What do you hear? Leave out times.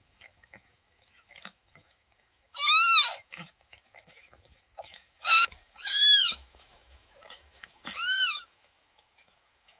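Newborn kittens mewing.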